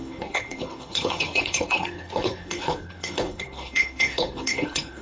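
Metal spoons clinking and scraping against ceramic mugs as snow-cone ice is stirred with flavouring syrup: many quick irregular clinks, some leaving a short ring.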